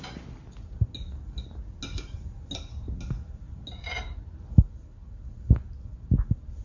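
Metal fork clinking and scraping on a plate in a run of short clicks, then a few louder dull thumps in the second half.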